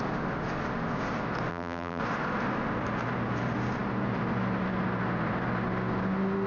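Road traffic noise: a steady rush of passing cars, with an engine hum growing louder over the last couple of seconds.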